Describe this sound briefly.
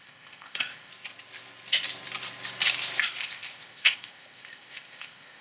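Steel gears and the worm shaft of a Boxford lathe apron clinking and knocking against each other and the cast-iron housing as they are worked into place by hand, in irregular clicks and taps.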